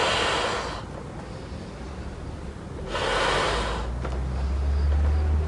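Breathing of a person blowing up a balloon by mouth: two faint, noisy breaths about a second long, one at the start and one about two and a half seconds in.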